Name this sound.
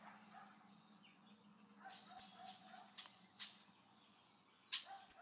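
hummingbird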